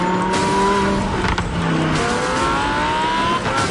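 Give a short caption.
Lamborghini Huracán Performante's naturally aspirated V10 accelerating hard.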